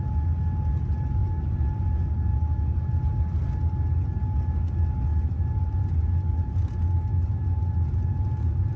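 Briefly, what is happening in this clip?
Boeing 787 jet engines at takeoff thrust, heard from inside the cabin over the wing during the takeoff roll: a loud, steady low rumble of engines and wheels on the runway, with a steady high whine above it.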